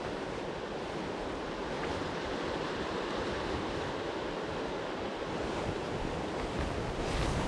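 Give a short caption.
Wind buffeting the microphone as a steady rush.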